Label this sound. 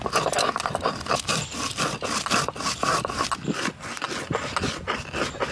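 grinding stone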